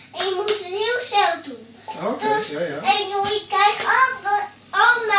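A young child singing, with some notes held, and a few sharp hand claps or knocks in between.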